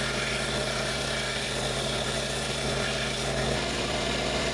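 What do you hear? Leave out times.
Craftsman bench belt sander running steadily while narrow leather strips are held against the moving belt.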